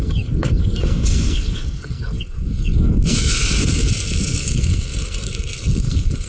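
Green gram beans poured by hand into a basin to winnow them, the falling grains pattering and ticking against it. Wind buffets the microphone with a steady low rumble, and there is a louder rush about halfway through.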